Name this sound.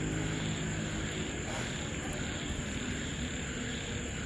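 insects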